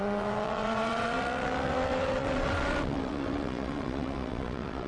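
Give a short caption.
Honda CB650R inline-four through a full-system SC Project aftermarket exhaust, ridden on the road: a steady cruise.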